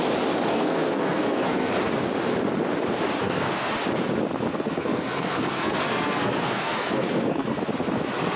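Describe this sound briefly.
Strong wind gusting on the microphone, with surf breaking on the shore beneath it.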